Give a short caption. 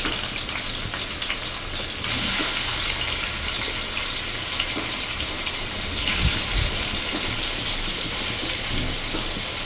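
Paneer cubes frying in hot oil in a kadhai.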